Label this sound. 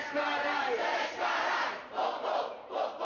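crowd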